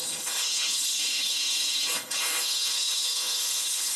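AC TIG welding arc on aluminium, buzzing steadily. It falters briefly about two seconds in, then cuts off suddenly near the end as the tungsten is contaminated.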